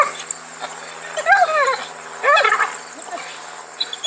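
A dog whining three times in short, high cries while it hangs by its teeth from a rubber tire swing.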